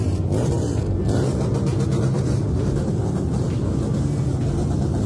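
Several motorcycle engines running together at low speed, with brief revs that rise and fall in pitch.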